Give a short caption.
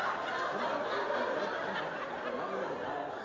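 Studio audience laughing.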